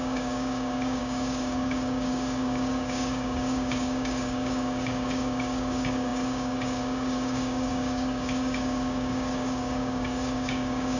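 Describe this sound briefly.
Steady electrical mains hum from the bench equipment.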